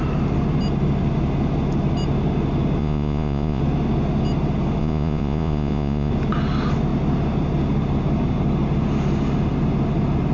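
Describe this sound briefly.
Cummins 6.7 L straight-six turbo-diesel idling, heard inside the cab as a steady low hum, with a few faint light ticks now and then.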